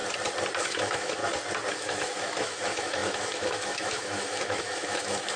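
Stand mixer running with its dough hook kneading stiff bread dough in a metal bowl: a steady motor hum with irregular clicks and knocks as the dough is worked.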